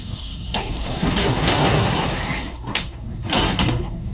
Sound effects > Objects / House appliances
Recorded a closing hotel closet door using my phone. This sound works best for manual doors rather than automatic doors, but it's your call.